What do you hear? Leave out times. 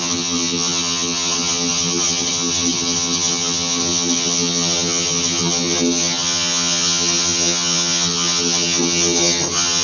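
1977 Suzuki DT9.9 two-cylinder two-stroke outboard being started.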